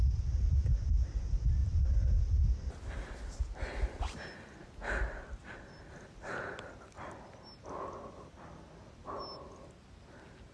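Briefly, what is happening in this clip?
Strong wind buffeting the phone's microphone in gusts, a deep rumble.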